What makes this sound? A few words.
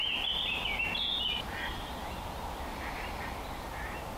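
bird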